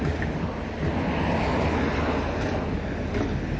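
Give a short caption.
Steady road traffic noise from cars passing on the street beside the pavement, with a low rumble of wind on the microphone.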